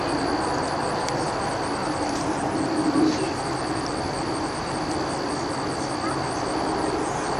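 Steady high-pitched insect trill, typical of crickets, breaking off briefly twice, over a steady low background rumble.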